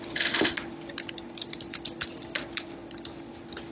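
Typing on a computer keyboard: irregular key clicks, several a second, over a faint steady hum.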